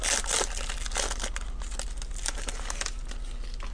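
Foil wrapper of a trading-card pack crinkling as it is pulled open, loudest in the first second, followed by fainter rustles and clicks of the cards being handled. A steady low hum runs underneath.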